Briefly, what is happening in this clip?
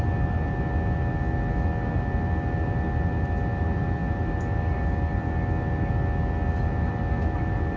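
Steady in-cabin noise of an Airbus A320 in flight, its IAE V2500 engines and the airflow giving a low, even roar with several steady tones on top.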